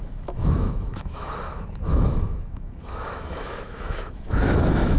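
A person breathing hard in four noisy puffs, roughly one every second and a half, the last near the end the loudest.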